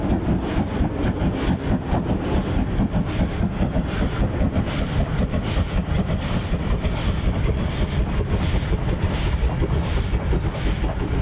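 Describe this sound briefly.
Freight wagons rolling past, wheels clicking and rumbling over the rail joints.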